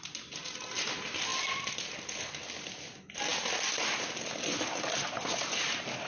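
Cardboard and paper packaging rustling and crinkling as it is handled. The rustles are soft at first, then louder and more frequent in the second half.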